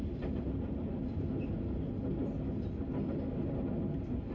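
Commuter train running at speed, heard from inside the passenger car: a steady low rumble of wheels on rail with faint clicks.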